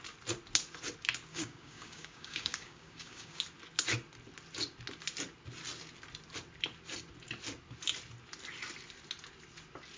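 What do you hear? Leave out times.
Green glitter slime with foam beads being kneaded, pressed and stretched by hand on a wooden tabletop: a steady run of sticky clicks and crackles.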